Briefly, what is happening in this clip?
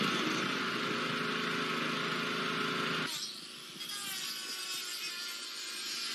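Small portable petrol generator engine running steadily.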